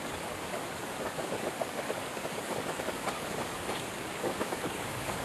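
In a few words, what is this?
frying oil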